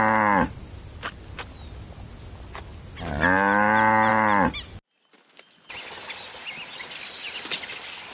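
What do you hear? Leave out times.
A run of separate animal calls.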